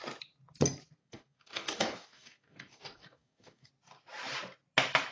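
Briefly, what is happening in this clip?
Hands unpacking a box of Upper Deck The Cup hockey cards: irregular crinkling, tearing and scraping of the cardboard box and wrapper as the tin inside is taken out and set on the glass counter.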